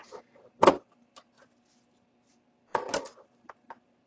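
Metal Upper Deck trading-card tin being opened by hand: a sharp clack about a second in and a cluster of clinks and scrapes about three seconds in, as the tin lid comes off and is laid on the table.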